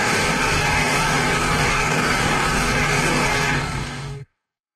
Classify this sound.
Sound effects > Other